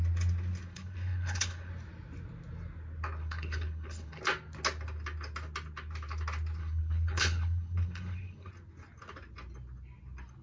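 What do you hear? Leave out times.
Metal hand tools clinking and clicking as a socket and ratchet are fitted and worked on a motorcycle's rear shock absorber mounting bolts, in scattered sharp knocks.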